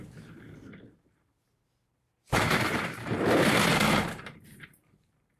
Modern office chair, pushed, rolled, and crashed. (created for radio play fx)